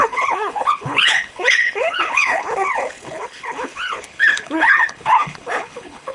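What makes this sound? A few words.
puppy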